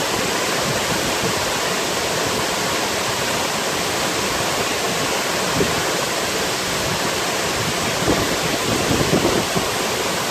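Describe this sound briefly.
Waterfall pouring into a plunge pool: a steady, even rush of falling water, with a few brief louder swells.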